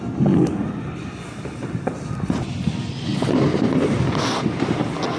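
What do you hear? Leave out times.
Distant fireworks going off.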